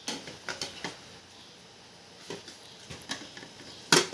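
Plastic food pusher being slid down into the juice extractor's plastic feed chute: a series of light plastic knocks and scrapes, with the sharpest knock near the end as it drops into place.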